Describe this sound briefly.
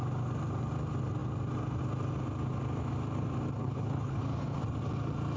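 A motorcycle engine running steadily while riding along a hill road.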